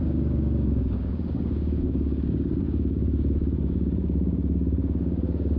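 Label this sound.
motorcycle engine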